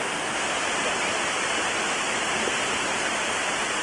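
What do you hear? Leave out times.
Steady rushing noise of surf and wind at the beach, unbroken throughout.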